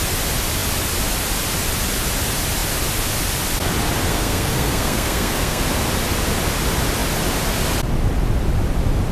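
Weather radio static: a steady hiss from dead weatherband channels that cuts in abruptly out of dead silence just after the start. Its tone shifts slightly about three and a half seconds in and turns duller near the end as the tuner steps to the next dead channel.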